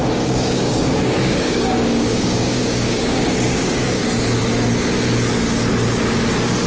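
Supercharged V8 engine of a Modified-class pulling tractor running flat out under full load while pulling the sled, a loud steady note held at high revs without rising or falling.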